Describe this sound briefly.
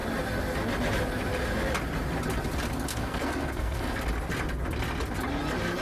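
Peugeot 306 rear-wheel-drive rally car's engine running hard, heard from inside the cabin over the rumble of the car on a gravel road, its note shifting as it is driven. A few sharp knocks break through.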